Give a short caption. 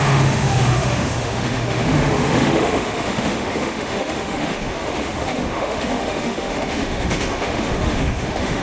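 Red-and-grey LHB passenger coaches running past close by at speed, a steady rumble with the clickety-clack of wheels over rail joints.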